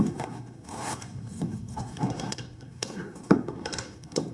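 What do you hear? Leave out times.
Plastic fog light assembly from a '97 Nissan Maxima being handled with nitrile-gloved hands: irregular clicks, rustles and small knocks as it is lifted out and its bulb socket and connector are worked.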